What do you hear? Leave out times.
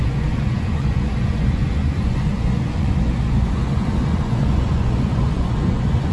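Passenger train running, heard from inside the carriage.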